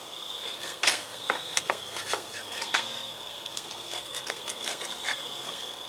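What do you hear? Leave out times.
Knife and fork clicking and scraping on a plate while cutting food: scattered sharp clicks.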